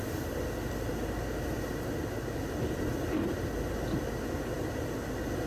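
Skoda Octavia's 2.0 TSI (CZPB) turbocharged four-cylinder petrol engine idling steadily while it warms up after a cold start, coolant at about 50 °C. A brief small noise comes about halfway through.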